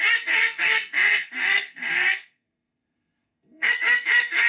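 Acrylic Big Bore mallard duck call blown in a run of about ten quacks, about four a second, getting quieter as it goes; this is calling softer as the ducks descend and get lower. After a pause of over a second, a second run of quacks begins near the end.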